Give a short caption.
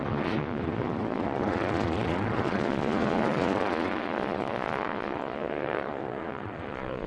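F-22 Raptor fighter jet in flight.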